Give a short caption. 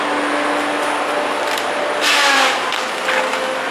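Cat 521 track feller buncher working, with a steady machine hum throughout.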